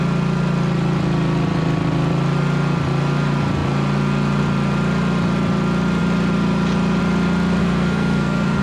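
Engine of a Scag V-Ride stand-on mower running steadily, with a steady high whine over the low engine hum, as the mower drives up onto a trailer.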